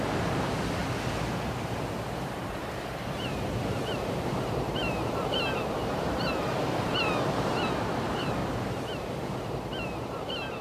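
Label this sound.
ocean waves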